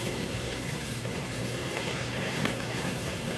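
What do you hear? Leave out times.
Stick (arc) welding a steel post to a steel beam.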